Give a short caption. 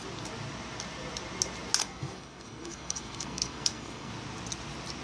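Light, scattered clicks and taps of a small precision screwdriver working the screws of a smartphone's opened back, with plastic and metal parts clicking as the phone is handled.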